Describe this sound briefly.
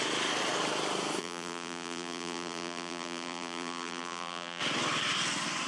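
Passing motor vehicles.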